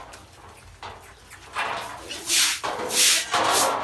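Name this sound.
pig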